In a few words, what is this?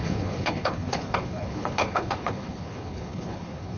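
brake hardware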